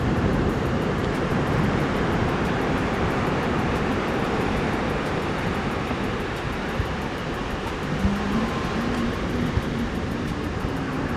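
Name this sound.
surf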